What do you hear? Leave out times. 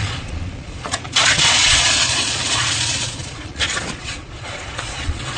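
Handfuls of grain poured onto the metal mesh of a wooden-rimmed sieve.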